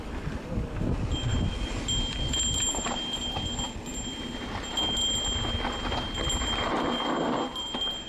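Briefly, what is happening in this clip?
A small bell on the mountain bike ringing continuously as the ride shakes it, one steady ringing note with brief breaks. Underneath are rumbling wind and trail noise on the microphone.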